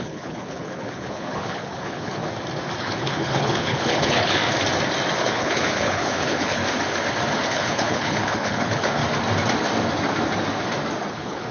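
Stadtilm S gauge model trains running on the layout: a steady rattle and hum of the wheels and motors on the track. It grows louder about three and a half seconds in as a train passes close.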